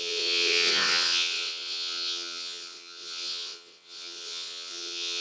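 Kyosho Blizzard RC snowcat's electric drive whining, dipping and rising in pitch, while its tracks hiss through the snow. It is loudest as it runs close by about a second in and again near the end, falling off briefly about four seconds in.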